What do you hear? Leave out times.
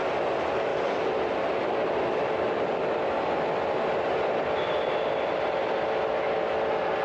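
Steady, continuous hum of slow airport curbside traffic, cars and shuttle buses idling and creeping along the drop-off lanes under a covered canopy.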